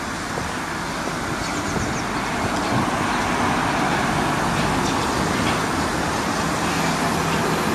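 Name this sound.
road traffic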